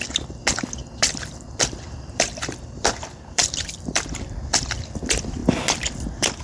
Sound effects > Human sounds and actions
FEETHmn-Samsung Galaxy Smartphone, CU Cold Puddle, Splashes Nicholas Judy TDC
Footsteps on a cold puddle with splashing.